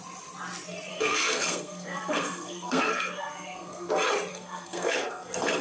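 Steel slotted spoon scraping and knocking against a non-stick frying pan as fried idli pieces are tossed, in irregular strokes about once a second. A steady low hum runs underneath.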